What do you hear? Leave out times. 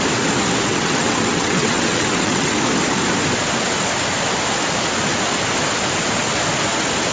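Waterfall in high flow: heavy water rushing and churning down a wide rock slope, a steady loud rush.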